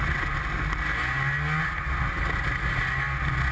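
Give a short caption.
Snowmobile engine running hard.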